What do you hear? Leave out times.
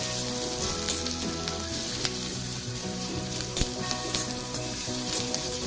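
Chopped onions sizzling in hot oil with mustard seeds and cumin in a kadhai, with a steel ladle stirring and scraping them around the pan.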